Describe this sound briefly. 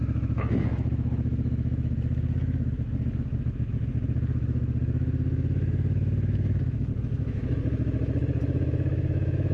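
Motorcycle engine running steadily while riding along, heard from the rider's seat.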